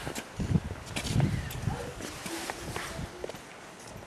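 Footsteps on a handheld camera's microphone, heard as irregular low thuds, with faint distant voices in the middle.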